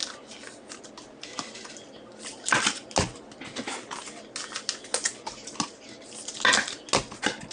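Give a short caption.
Crinkling and tearing of trading-card pack wrappers and packaging as they are handled. Soft rustles and clicks run throughout.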